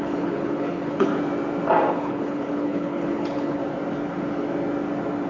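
Bottles being handled and set down on a tabletop: a small click just under a second in, then a louder knock, over a steady low hum.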